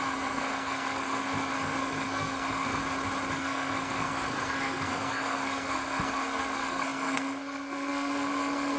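Electric countertop blender running steadily, its motor giving one even hum as it blends fresh fruit juice.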